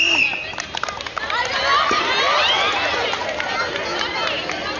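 A short, shrill whistle blast just after the start, signalling the start of a race, followed from about a second in by many high voices shouting and cheering over one another.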